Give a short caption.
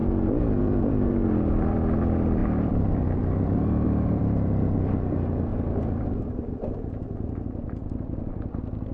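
Aprilia Tuono 1000R V-twin engine under the rider, its revs falling as the bike slows.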